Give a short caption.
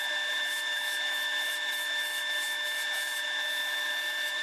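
Wood lathe spinning a hickory blank while a turning gouge cuts it: a steady high-pitched whine with a scratchy cutting noise as shavings come off. The sound is sped up along with the five-times-speed footage.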